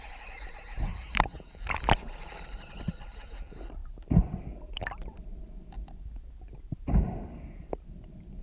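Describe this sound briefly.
Underwater sound picked up by a camera housing mounted on a speargun: irregular sharp clicks and knocks over gurgling, sloshing water.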